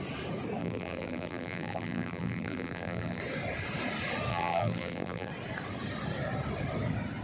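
Sea surf breaking and washing over rocky shore boulders, a steady rushing noise that swells about halfway through as a wave bursts on the rocks.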